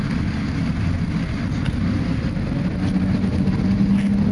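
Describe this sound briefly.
Steady low rumble of a road vehicle in motion, heard from on board.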